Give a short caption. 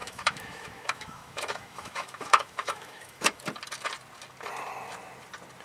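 Scattered light metallic clicks and taps as a bolt is fitted and started by hand into an engine mount.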